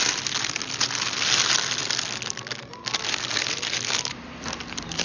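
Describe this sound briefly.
Plastic produce wrapping and bags crinkling and crackling as they are handled, with a steady low hum underneath.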